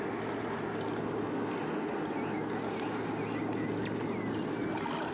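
Steady riverside background: a wash of water noise with a faint low hum under it that fades out shortly before the end, and a sharp click near the end.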